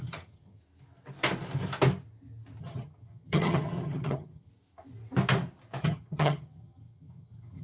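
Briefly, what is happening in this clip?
Plastic parts of a portable computerised embroidery machine being handled as its embroidery unit is unlatched and lifted off the machine bed.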